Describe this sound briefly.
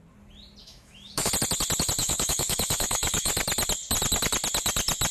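Crested jay (cililin) giving its loud, very rapid mechanical rattle in four long bursts, with softer chirps and short whistled notes in the gaps between them.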